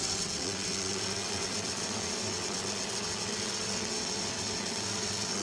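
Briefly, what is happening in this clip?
Motocross bike engines, the rider's Honda CRF250R four-stroke 250 among them, held at steady high revs on the starting line while waiting for the gate to drop.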